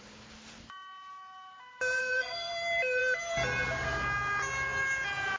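Dutch emergency vehicles' two-tone sirens, alternating between a high and a low note about every half second, heard in short cut-together snatches. Near the end a vehicle's engine rumble joins several overlapping siren tones, then the sound cuts off abruptly.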